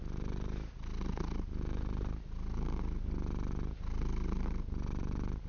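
Domestic cat purring close up, steady and low, rising and falling with its breathing with a brief dip about every second.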